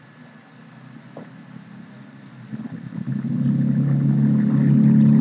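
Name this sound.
engine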